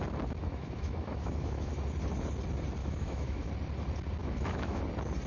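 Inside the cabin of a moving private bus at highway speed: the diesel engine and tyres make a steady low rumble, with wind noise and a few brief rattles.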